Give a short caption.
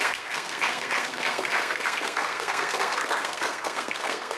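Audience applauding, many people clapping steadily.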